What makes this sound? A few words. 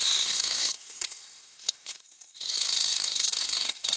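hand saw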